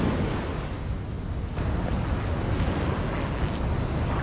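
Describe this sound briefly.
Small waves washing up and drawing back over a sandy beach.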